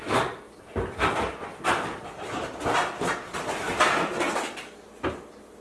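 Kitchen cupboard and metal baking pans knocking and clattering as someone rummages for a pan, a rapid run of knocks for about five seconds, then one more knock a moment later.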